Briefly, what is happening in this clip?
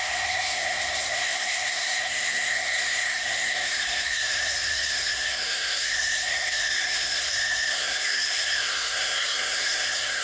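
Bosch EasyCut 12 cordless Nanoblade saw running under heavy load in a plunge cut into a hardwood block.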